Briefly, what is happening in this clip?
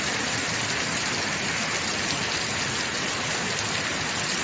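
Steady rushing of a fast, swollen river.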